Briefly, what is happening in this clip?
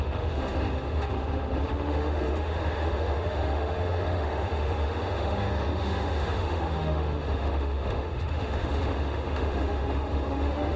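Four-cylinder race engine of a VW Scirocco stock car heard from inside the cockpit over a heavy low rumble, its note rising and falling as the car goes round the oval.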